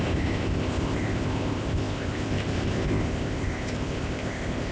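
Boat engines running steadily as an even low rumble.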